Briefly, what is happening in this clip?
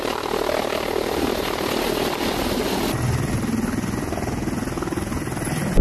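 Mi-28N attack helicopter running, its rotor and turbine engines heard in several spliced shots that change abruptly.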